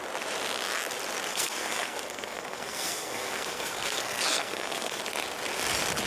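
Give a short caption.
Rustling and crackling from handling.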